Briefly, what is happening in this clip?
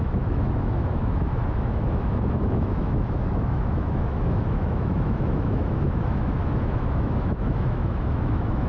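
Steady road noise from a car driving along: tyre and engine noise, low and even throughout, with no sudden events.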